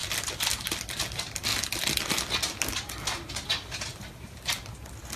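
Thin clear plastic packaging crinkling and rustling faintly as it is handled, busiest in the first three seconds or so and sparser after.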